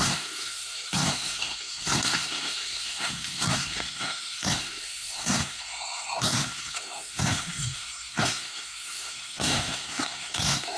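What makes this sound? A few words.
impacts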